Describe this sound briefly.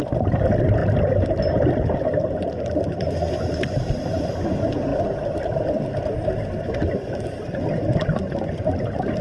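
Muffled underwater rumble and rush of water heard through a dive camera's housing.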